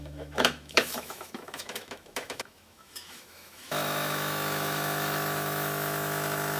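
A portafilter clicks and knocks as it is locked into the group head of a DeLonghi espresso machine, with a few more metal clicks. About four seconds in, the machine's vibration pump starts with a steady, loud buzz, pulling the espresso shot.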